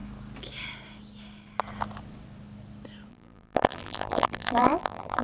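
A phone's microphone knocked and rubbed as the phone is handled: a sharp knock about three and a half seconds in, then rustling and clicks. Before that there is only a steady low hum with a few faint breathy sounds, and a voice comes in near the end.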